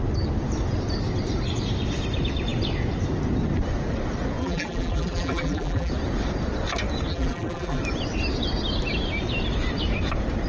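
A knife knocks a few times on a wooden cutting board while cutting, over a steady low rumble. Small birds chirp twice in the background.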